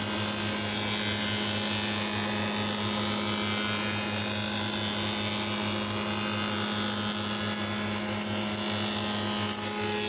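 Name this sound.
spindle moulder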